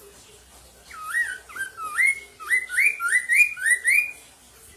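A poksay mandarin (chestnut-capped laughingthrush) singing a quick run of about seven loud whistled notes, each swooping upward in pitch, starting about a second in.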